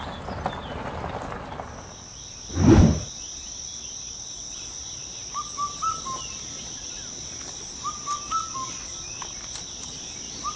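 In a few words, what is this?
birds and insects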